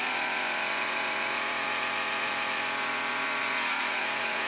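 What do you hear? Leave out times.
DeWalt DWP849X variable-speed polisher running steadily with a buffing wheel pressed against a chrome car wheel, cutting the metal with rouge.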